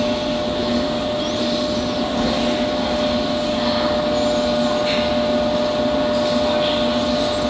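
London Underground S Stock train standing at the platform with its doors open, its onboard equipment giving a steady hum with a constant whine over it.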